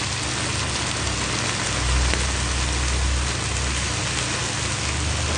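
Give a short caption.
Chicken and mixed vegetables sizzling in oil in a metal wok while being stirred with a wooden spatula.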